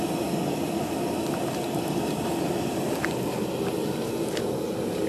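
Pressurised LPG stove burner under a large cooking pot, running with a steady, unbroken rushing noise.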